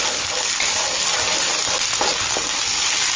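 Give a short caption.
Sliced onion, garlic and belacan chilli paste sizzling in hot oil in a wok, stirred by a wooden spatula, with scattered light scrapes and taps against the pan.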